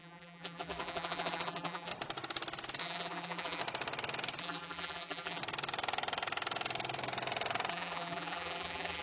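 Hydraulic breaker on a remote-controlled demolition machine hammering a reinforced concrete wall. It starts about half a second in and keeps up a loud, rapid, continuous stream of blows.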